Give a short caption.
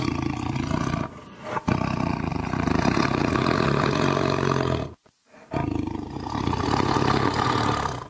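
Tigers roaring, one loud, deep call after another, with short silent breaks where the clips are cut together.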